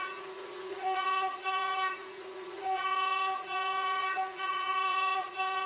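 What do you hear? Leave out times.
CNC router spindle spinning up to speed.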